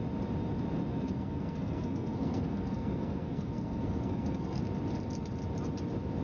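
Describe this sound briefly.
Airbus A320-200 cabin noise in flight: a loud, steady drone of jet engines and rushing air, with a steady whine and a lower hum held through it.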